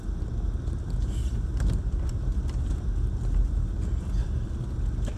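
Steady low rumble inside a Land Rover LR4's cabin as it drives slowly down a rough, snow-covered dirt trail, with a few faint knocks.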